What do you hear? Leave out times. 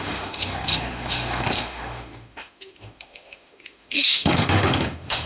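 Metal Beyblade spinning tops whirring on a plastic stadium floor.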